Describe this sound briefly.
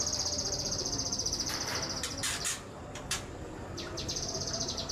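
Kinoi (leafbird) singing in repeated bursts of very fast, high trilled notes.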